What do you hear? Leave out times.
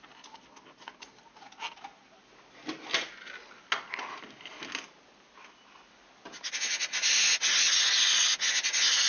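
Toothbrush scrubbing small greasy metal drill-driver parts in a stainless steel tray: rubbing and scratching with many light clicks of metal.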